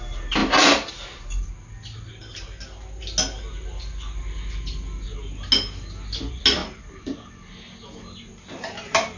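Spoons and chopsticks clinking against stainless steel bowls and a metal serving tray during a meal: about half a dozen separate clinks, the loudest about half a second in.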